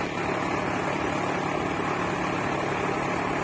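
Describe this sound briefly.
Sonalika tractor's diesel engine running steadily, driving a PTO-operated 4x3 high-head water pump through its power take-off, with the rushing hiss of the pump's water jet spraying out of the delivery pipe.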